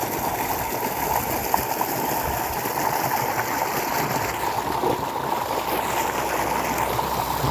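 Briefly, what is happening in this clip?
Floodwater rushing in a steady, noisy stream.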